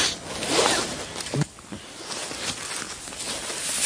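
A man drinking from a small barrel held to his mouth in gloved hands: soft swallowing and rustling of his ski gloves and jacket, with a short click about one and a half seconds in.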